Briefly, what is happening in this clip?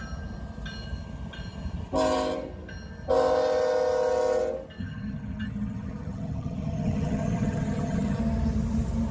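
GE Evolution-series (GEVO) diesel locomotive's air horn sounding the grade-crossing signal, long, long, short, long: the warning for a road crossing ahead. After the last blast the locomotives' low rumble grows louder as the train approaches.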